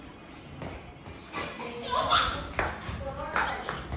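A small child's high, excited wordless shouts and squeals, with a few sharp knocks of a toy ball on a tiled floor.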